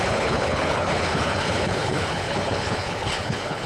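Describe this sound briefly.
Steam train of the Brockenbahn, the Harz narrow-gauge railway, heard climbing toward the Brocken: a steady rumble and hiss with scattered clicks and rattles.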